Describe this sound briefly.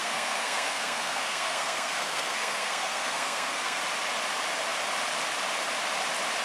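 Shallow river riffling over a rocky bed: a steady rush and babble of flowing water.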